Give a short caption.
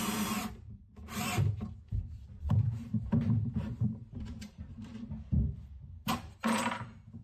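12V cordless drill-driver running at a small metal angle bracket as it is fixed into a kitchen cabinet panel.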